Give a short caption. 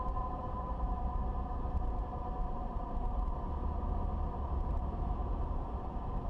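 Road and engine noise of a moving car heard from inside the cabin: a steady low rumble with a few steady humming tones that drift slightly in pitch.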